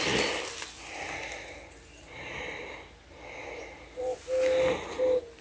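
A dove cooing in repeated phrases of short-long-short notes, starting about four seconds in. Before it, only faint soft rushes of noise.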